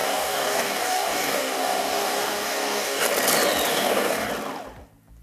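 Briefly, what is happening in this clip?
Froothie Optimum ThermoCook Pro M 2.0 thermocooker blending frozen berries into a smoothie at top speed (10), loud and steady.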